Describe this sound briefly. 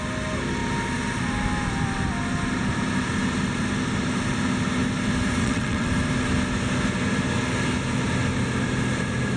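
Case IH STX 620 Quadtrac tracked tractor's diesel engine running steadily under load as it pulls a six-furrow plough.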